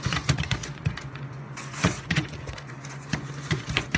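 Fried chicken nuggets being dropped by hand onto a tabletop: about a dozen irregular soft knocks as they land one or a few at a time. A low steady hum runs underneath.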